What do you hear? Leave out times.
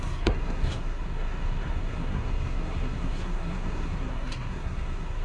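Steady low hum and rumble of an underground car park, with a few sharp knocks.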